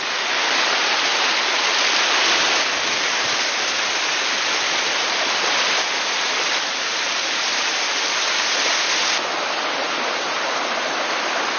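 Running water of a small moorland stream: a steady, loud rushing hiss.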